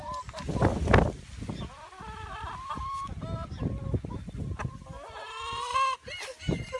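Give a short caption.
A flock of chickens clucking.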